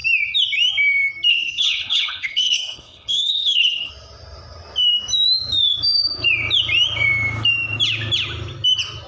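Oriental magpie-robin singing: loud whistled phrases of gliding notes and fast sweeping trills, in two runs with a short break about halfway.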